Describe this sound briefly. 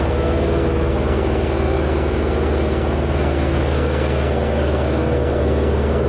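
Munitions lift truck's engine running steadily, a loud constant hum, with voices talking over it at times.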